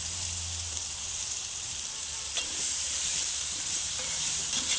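Smoked bacon pieces sizzling steadily in a hot cast-iron Dutch oven. A few sharp clicks come from a metal slotted spoon knocking against the pot as the bacon is stirred, about halfway through and again near the end.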